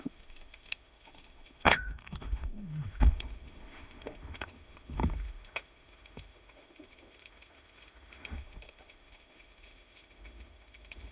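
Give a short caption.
Muffled underwater sound heard through a camera's waterproof housing.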